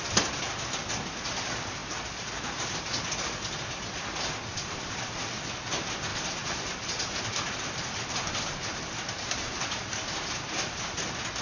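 Light clicks and small scrapes of a motorcycle carburetor's metal parts being handled and worked over, with one sharper click about half a second in, over a steady hiss.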